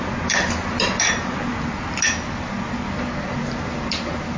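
Metal chopsticks and a metal spoon clinking against a small bowl during a meal: about six light, sharp clinks at uneven intervals, the loudest about two seconds in.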